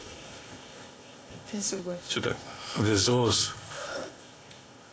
Antony Ncube translates and summerizes what Ottilia said...
Binga, Zimbabwe